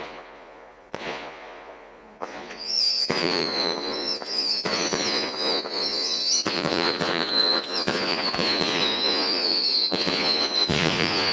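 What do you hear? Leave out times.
Fireworks display: a few separate bangs.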